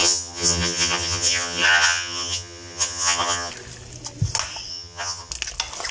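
Homemade fluffy slime being squeezed and kneaded by hand: irregular sticky crackles and small pops, in clusters with short quiet gaps.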